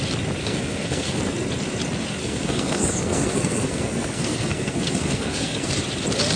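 Steady wind buffeting the microphone on the roof of a moving vehicle, a loud low rumble with road and traffic noise underneath.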